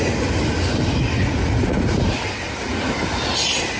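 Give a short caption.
BNSF diesel freight train passing close by.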